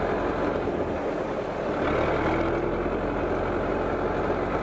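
Zetor tractor's diesel engine running steadily, with a short rise in pitch and level about two seconds in.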